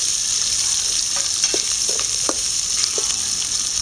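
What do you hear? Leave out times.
Chopped onions sizzling in hot oil in a metal pan with tempered spices and curry leaves: a steady frying hiss. A spatula stirring them adds scattered short clicks and scrapes against the pan.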